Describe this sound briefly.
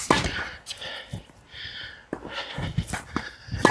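A long tennis rally.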